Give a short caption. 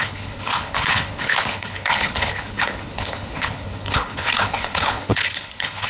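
A deck of oracle cards being shuffled by hand: a long, uneven run of soft card flicks and riffles.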